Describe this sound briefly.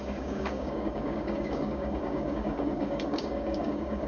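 Steady low rumble of workshop room tone.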